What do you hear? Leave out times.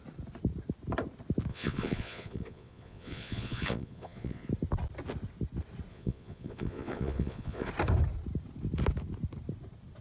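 Irregular knocks and handling bumps as things are moved about inside a van.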